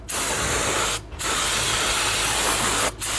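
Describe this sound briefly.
Aerosol brake cleaner sprayed onto a rear wheel hub in four hissing bursts.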